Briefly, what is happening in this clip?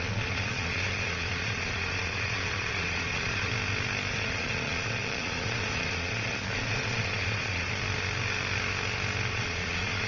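Honda clone single-cylinder four-stroke go-kart engine running hard through laps of a dirt oval, heard onboard. The engine note holds high and steady, easing slightly and picking back up a few times as the kart goes through the turns.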